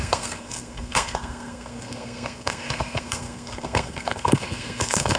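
Handling noise: a few sharp clicks and light crinkling, spread out with a quiet stretch in the middle, over a faint steady hum.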